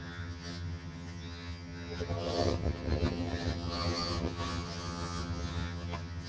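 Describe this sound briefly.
Radio-controlled car driving over a leaf-covered dirt path.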